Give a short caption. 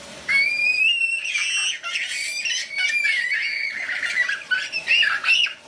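A toddler squealing and shrieking with laughter in long high-pitched stretches.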